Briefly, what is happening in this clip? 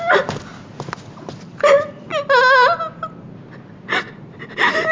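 A woman sobbing.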